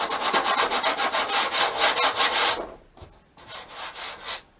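Coarse sandpaper on a sanding block rubbed back and forth over the balsa sheeting of a model plane's fuselage, in quick, even strokes of about seven or eight a second. The strokes stop a little under three seconds in, and a short, fainter run of strokes follows near the end.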